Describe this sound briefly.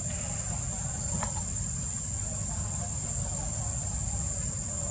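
Insects singing in a steady, unbroken high-pitched drone, over a low rumble.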